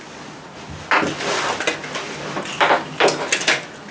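A sudden rustling scrape about a second in, then a few light knocks: handling noise as someone moves close to the microphone.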